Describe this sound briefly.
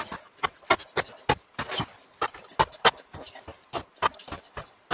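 Toporsib "Plotnik No. 2" carpenter's axe chopping again and again through 10 mm hemp rope onto a wooden board.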